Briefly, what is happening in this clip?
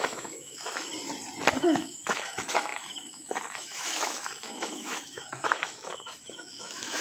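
Footsteps, scuffs and small knocks of people scrambling over a low concrete wall and stepping onto a concrete floor, with faint low voices.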